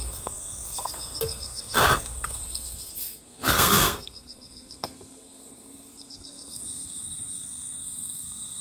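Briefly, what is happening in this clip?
Knocks and rustling as a foam sleeping mat is handled inside the car.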